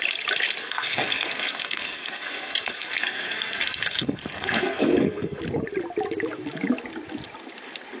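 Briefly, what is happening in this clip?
Water gurgling, sloshing and crackling around a camera held underwater while snorkelling.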